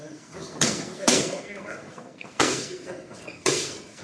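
Boxing gloves striking focus mitts: four punches, the first two about half a second apart, each a sharp smack.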